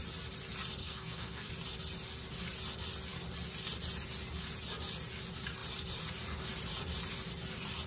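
Hand sanding a blasted metal pinball lockbar lengthwise with 80-grit sandpaper on a block, putting a grain into the metal: a steady back-and-forth scraping at about two strokes a second.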